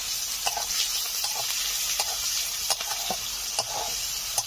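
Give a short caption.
Sliced onions sizzling steadily in hot mustard oil in a metal kadai.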